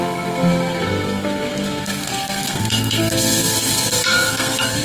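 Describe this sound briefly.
Hot oil sizzling in a wok.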